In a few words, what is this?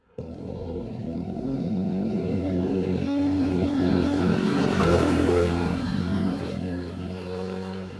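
vehicle engine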